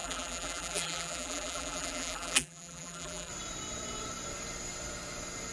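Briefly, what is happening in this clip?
Hammond B3 organ being started.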